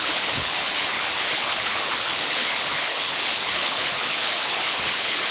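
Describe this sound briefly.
Waterfall pouring down a rock face: a steady rushing hiss of falling water.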